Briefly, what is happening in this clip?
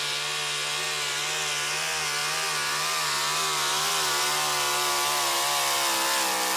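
Pro Stock four-wheel-drive pulling truck's engine running flat out under load while dragging the sled, its pitch wavering up and down.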